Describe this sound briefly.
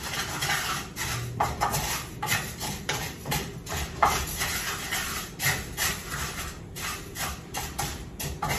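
Wooden spatula stirring dry rice grains as they toast in a frying pan, an irregular run of scraping and small clicks; the rice is nearly golden.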